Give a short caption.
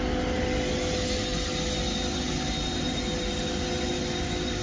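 Class 18E electric locomotives standing close by with their on-board equipment humming steadily: several held tones over an even rushing noise.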